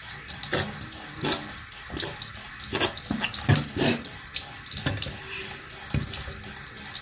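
Bathroom faucet running steadily into a sink while a toothbrush is rinsed under the stream, with irregular splashes and small clicks and knocks throughout.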